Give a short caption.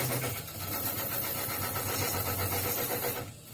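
Wood lathe spinning a hard root-and-resin vase blank while a turning tool cuts into it, a continuous rasping scrape over the lathe's running. The sound drops out briefly and changes character a few times, as the cutting moves from the outside to hollowing the inside of the vase.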